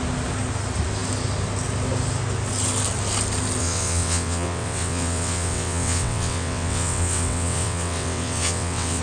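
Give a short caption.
A rag rustling and rubbing as it wipes the housing of an air compressor pump.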